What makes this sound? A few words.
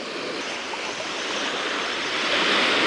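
surf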